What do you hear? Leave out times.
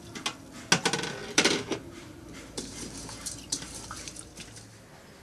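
Rice being washed in an aluminium pot: water splashing in and hands stirring the grains.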